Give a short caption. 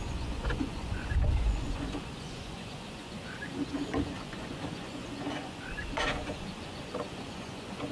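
Squirrels eating nuts and corn from a wooden box: irregular crunching and gnawing with scattered taps and scrabbles against the wood.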